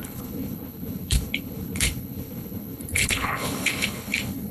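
Small plastic clicks and snaps as a freshly 3D-printed print-in-place toy is handled: brim and support standoffs being peeled off its legs. Two sharp snaps, then a quick run of clicks about three seconds in.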